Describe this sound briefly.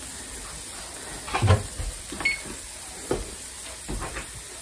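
Scattered soft knocks and clatters of kitchen handling as a cook moves about with an oven mitt.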